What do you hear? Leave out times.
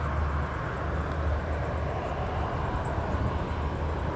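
Jet airliner engines running at a distance, a steady, even rumble with no change in pitch.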